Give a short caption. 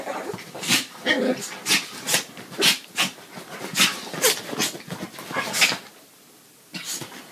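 A rat terrier and a Weimaraner play-fighting.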